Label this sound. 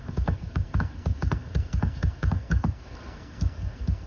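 tapping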